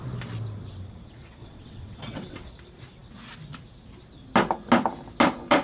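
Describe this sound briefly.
Metal tools and scooter engine parts clinking and knocking as the engine is worked on by hand.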